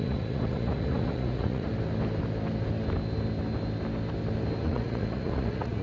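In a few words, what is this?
ATV engine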